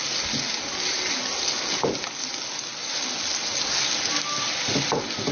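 Sliced onion and whole jalapeños sizzling as they fry in a skillet, steady throughout, while a silicone spatula stirs them, with a few brief knocks of the spatula against the pan.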